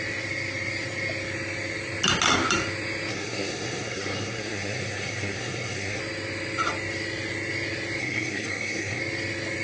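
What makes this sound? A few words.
saucepan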